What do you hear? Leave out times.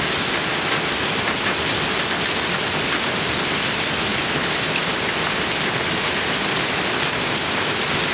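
Heavy hail coming down hard, a dense steady hiss and patter of hailstones hitting a pickup truck's metal body and bed cover and the gravel around it, with no letup.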